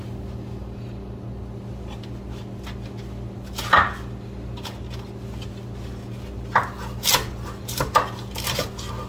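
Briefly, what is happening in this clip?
Chef's knife cutting a baguette into rough chunks, the blade knocking on a wooden cutting board.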